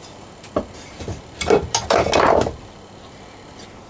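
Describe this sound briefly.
Hammer knocking a nail into the wooden side piece of a Dadant beehive frame that rests on a vise. A few scattered knocks of the wood being handled come first.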